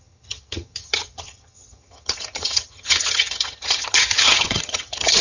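A 2020 Topps Gypsy Queen trading-card pack wrapper being torn open by hand along its crimped seam and crinkling. Scattered crackles start about half a second in, then the crinkling and tearing grow dense through the second half.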